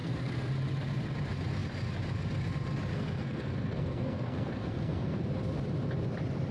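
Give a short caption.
A diesel-electric locomotive hauls a passenger train through the station with its engine running steadily.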